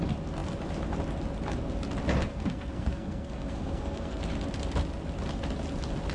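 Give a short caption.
Boat engine running steadily under a wash of water and wind noise, with occasional sharp knocks.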